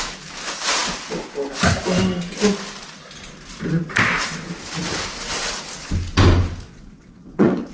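Scattered knocks and thuds of tools and materials being handled, about four in all, the loudest a heavy thud about two-thirds of the way through, between quieter handling noise.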